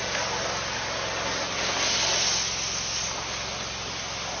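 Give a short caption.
High-pressure hydrojetter (about 4,000 PSI, 12 gallons a minute) hissing as its nozzle sprays water through a drain pipe.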